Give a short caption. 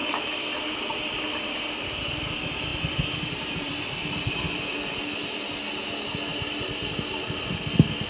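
Tap water running steadily into a bathtub and pouring over leather work boots as the tub fills.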